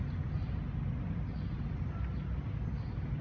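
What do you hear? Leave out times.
Steady low rumble of distant city traffic.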